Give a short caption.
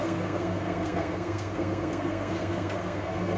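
Green chilli being cut with a small knife held in the hand, the pieces dropping into a steel mixer-grinder jar.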